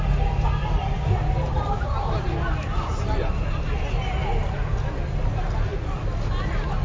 Ketagalan Boulevard, Taipei - Ketagalan Boulevard
Ketagalan Boulevard, Distant election propaganda speeches, Rode NT4+Zoom H4n
中正區 (Zhongzheng), 台北市 (Taipei City), 中華民國, 10 December